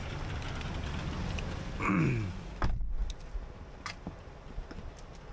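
A car door slams shut with a sharp thud about two and a half seconds in, after which the outside traffic hum is muffled. Just before it there is a short sound falling in pitch.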